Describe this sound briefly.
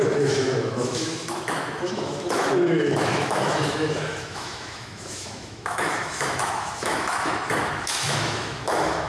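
Table tennis ball clicking back and forth off the bats and the table in rallies, with voices alongside.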